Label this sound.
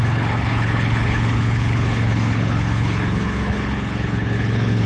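engine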